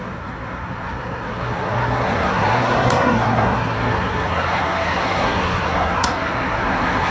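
Road traffic noise: a steady, even noise that grows a little louder about two seconds in and holds, with two short clicks.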